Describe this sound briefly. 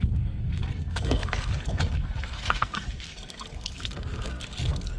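Wind noise on the microphone, with water splashing and the rustle and clatter of a landing net as a fish is netted from the water and lifted aboard a kayak.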